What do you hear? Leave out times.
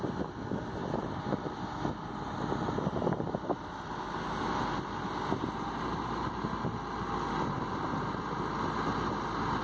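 Truck-mounted National 600B boom crane with its engine running steadily while the boom is worked.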